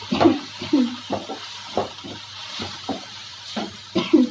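A spatula stirring and scraping a spiced tomato masala in a non-stick frying pan, in irregular knocks and scrapes, a few with a short squeak, over a faint sizzle.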